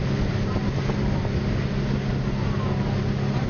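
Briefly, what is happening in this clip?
Tour boat's engine running underway with a steady drone, over the rush of its churning wake and wind buffeting the microphone.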